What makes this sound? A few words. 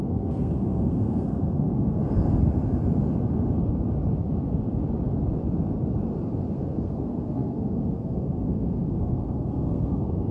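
surf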